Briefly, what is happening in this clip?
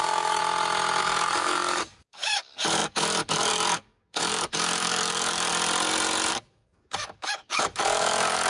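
DeWalt cordless impact driver driving screws into wood.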